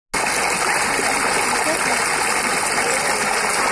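Water gushing steadily out of the end of a PVC pipe into a shallow muddy puddle, a constant splashing rush.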